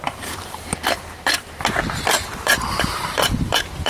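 Knife cutting shavings from a split stick of firewood braced on a log: a run of short, sharp scraping cuts, about three a second.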